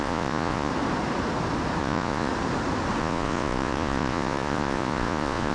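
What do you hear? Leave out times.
Steady rushing of river current pouring through rocky riffles, an even, unbroken noise.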